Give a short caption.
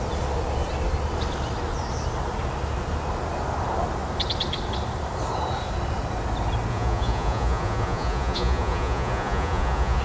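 Outdoor ambience: birds chirping.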